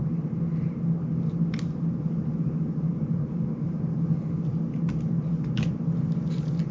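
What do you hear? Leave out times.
Small hand-handling noises from repair work on a small FPV drone: crinkling and crackling of plastic and small parts, with light clicks of tools, coming in two stretches of quick clicks. A steady low hum sits underneath.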